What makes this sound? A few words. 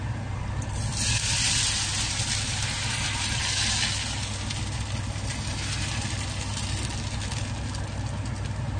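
frying pan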